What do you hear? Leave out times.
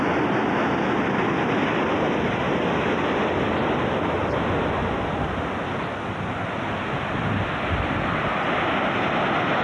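Ocean surf breaking on the beach.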